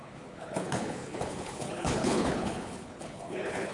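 Bodies, knees and wrestling shoes knocking and scuffing on a grappling mat during a sit-out turtle escape. The thuds come irregularly, loudest about two seconds in as the bottom man turns over on top.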